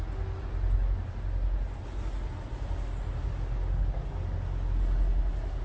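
Tour boat's engine running, a steady low rumble.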